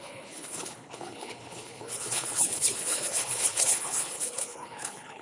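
Garlic being grated on a stainless-steel hand grater: quick scraping strokes, about four or five a second, getting louder from about one and a half seconds in.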